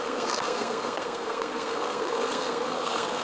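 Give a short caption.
Honeybees buzzing steadily around an open wooden hive, an even hum. A few sharp knocks break in.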